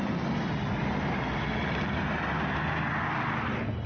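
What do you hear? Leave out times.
Road traffic passing close by over a railroad crossing: a semi truck and cars drive past.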